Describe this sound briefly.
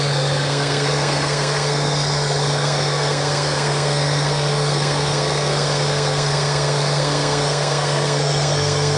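Diesel engine of a railway utility track vehicle (UTV) running steadily at a constant pitch.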